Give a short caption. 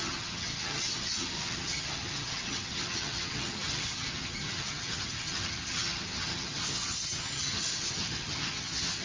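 Empty covered hopper cars of a freight train rolling slowly on a curve: a steady rumble of steel wheels on rail, broken by repeated high squeals of wheel flanges grinding against the curved track and occasional clacks over rail joints.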